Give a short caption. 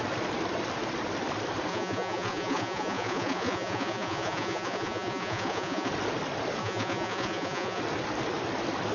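Steady rushing water of a small waterfall and river: an even, unbroken hiss with no changes.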